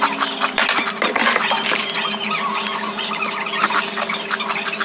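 Mouth-chewing of crunchy frosted cornflakes in milk, with a few sharp clicks about a second in, over a steady low hum.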